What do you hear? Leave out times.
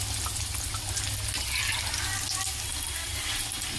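Potato cutlets deep-frying in hot oil in a steel kadhai: a steady crackling sizzle with many sharp little pops, over a low steady hum.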